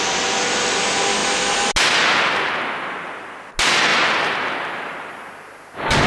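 Artificial lightning strikes from a high-voltage impulse generator, discharged onto an aerial fibre cable. After a steady hiss, two sharp cracks come about two seconds apart, each dying away in a long echo. Near the end a louder, deeper boom follows.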